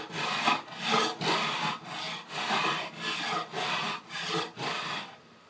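Surform rasp drawn in repeated strokes along a laminated hickory-and-bamboo bow stave, shaving down wood and scraping off dried epoxy, about two strokes a second. The strokes stop about four and a half seconds in.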